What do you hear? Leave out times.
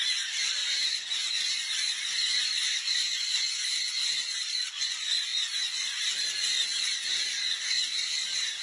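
Many sun and jenday conures screeching at once: a loud, unbroken din of shrill, high-pitched calls.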